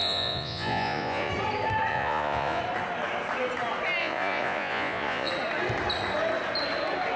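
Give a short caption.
Basketball game sounds echoing in a school gym: a ball dribbling on the hardwood floor, sneakers squeaking and spectators talking.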